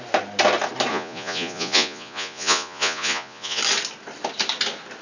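Irregular clicks, taps and rustles of hands working at a new upright freezer and its packaging.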